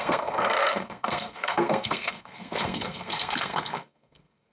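Cardboard being worked by hand: irregular scratchy rustling and crunching in short bursts, which stops about a second before the end.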